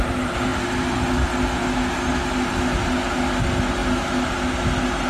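Steady hum of an idling car engine and fan, with a constant droning tone and a low rumble underneath.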